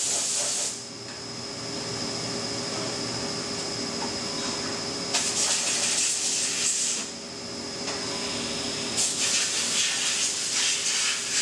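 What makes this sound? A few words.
coolant spray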